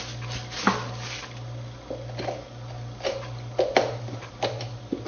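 Scattered scrapes and clicks of a bent tin-can lid and fingers working seeds and pulp out of a small pie pumpkin through a hole in its top, with seeds dropping onto a plastic bag. A steady low hum runs underneath.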